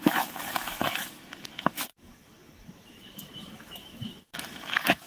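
Dry grass, twigs and brush crackling and rustling irregularly under someone's feet and body as they push through dry scrub on foot, with a quieter stretch in the middle.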